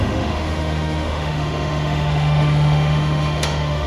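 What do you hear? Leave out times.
Caterpillar C9 ACERT 8.8-litre six-cylinder diesel idling steadily.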